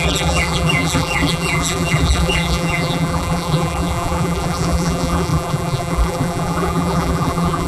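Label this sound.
bird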